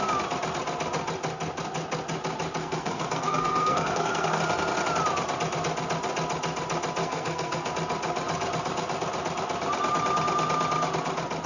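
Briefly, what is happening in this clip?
CNY E900 portable embroidery machine stitching a design.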